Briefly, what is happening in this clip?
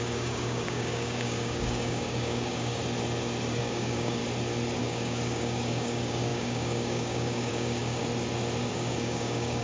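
Steady hum of an electric motor-driven machine with a low buzz.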